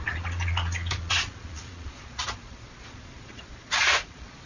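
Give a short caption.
Watercolour brush working wet paint: a few short, soft brushing and dabbing sounds at irregular intervals.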